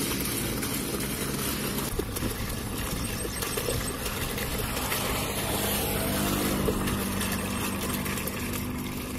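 Water pouring from a plastic jerry can into an upright plastic pipe, over the steady hum of an engine running.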